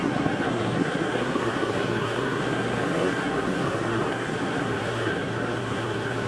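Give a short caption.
SAME Explorer 90 tractor engine running steadily under load while pulling a five-shank subsoiler through the ground.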